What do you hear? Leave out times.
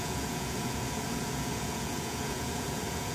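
Steady drone and hiss of a powered-up Challenger 601 business jet's cockpit equipment, with two held whining tones over it.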